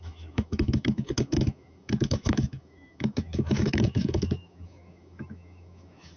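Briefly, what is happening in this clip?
Typing on a computer keyboard: quick runs of keystrokes in three short bursts, over a faint low hum.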